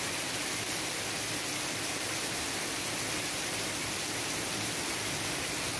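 Heavy rain pouring steadily onto corrugated roofing and tree leaves, a windless downpour.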